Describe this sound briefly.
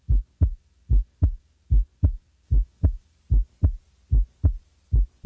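Recorded normal heart sounds: a steady lub-dub.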